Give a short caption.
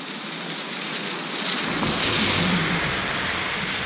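A vehicle passing on a rain-soaked street: a swish of water thrown up from the wet road grows steadily louder.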